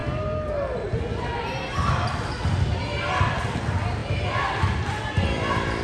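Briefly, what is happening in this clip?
Basketball bouncing on a gym floor during play, with players and spectators talking and calling out in the hall.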